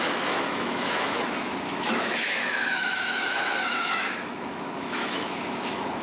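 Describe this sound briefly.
Mitchum-Schaefer diamond-weave semi-automatic wire weaving loom running: a steady mechanical clatter and hum.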